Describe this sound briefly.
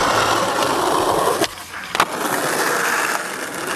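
Skateboard wheels rolling over rough pavement, broken by a few sharp clacks of the board hitting the ground.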